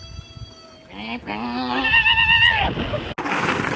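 A long, wavering, bleat-like cry starting about a second in, quavering for about two seconds after a fading held note, then cut off abruptly and followed by a short rush of noise.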